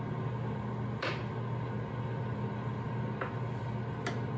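A knife clicking against the cutting board three times as peeled hard-boiled eggs are sliced in half, the first click the loudest, over the steady low hum of a running air fryer.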